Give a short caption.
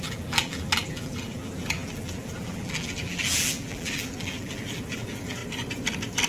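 Mag-Float magnetic aquarium cleaner with a razor blade scraping algae off the tank glass: a dense, irregular run of small scratchy ticks over a steady low hum.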